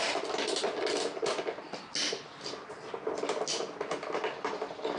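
Irregular sharp clicks and ticks of a small hand tool undoing a 5 mm bolt from the plastic body panel of a Honda Trail 125 motorcycle.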